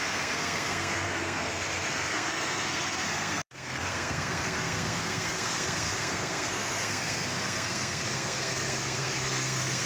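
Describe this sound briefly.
Steady road traffic on a multi-lane road: motorcycles, cars and auto-rickshaws driving past, with a continuous rush of tyres and engines.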